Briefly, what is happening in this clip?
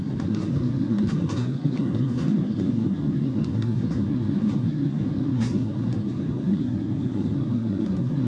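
Steady low roar of an airliner's jet engines and rushing air heard inside the passenger cabin in flight, with a faint steady hum above it.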